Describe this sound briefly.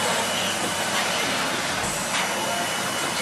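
Henry canister vacuum cleaner running steadily at full suction while its floor tool is pushed over carpet.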